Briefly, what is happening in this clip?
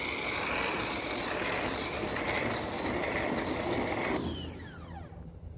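Pressure washer running with a foam cannon spraying soap foam, a steady whine over the hiss of the spray.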